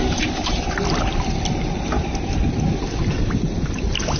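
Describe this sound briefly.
Shallow water sloshing and lapping around legs and hands as small fish are picked from a net.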